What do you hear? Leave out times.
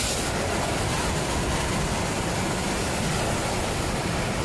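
Ocean surf washing and breaking against rocks, a steady rushing noise with wind on the microphone.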